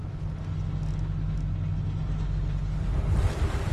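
Steady low drone of a sailing yacht under way. About three seconds in, a gusty rush of wind and water spray comes in over it.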